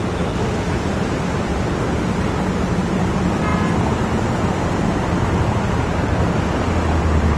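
Steady, loud rushing noise of a city street with cars passing, and no clear single source. A low rumble swells about three-quarters of the way through.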